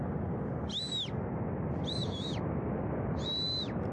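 Three short, high whistles from a person, each ending in a falling slide, over a steady roar from the flood-filled gorge below.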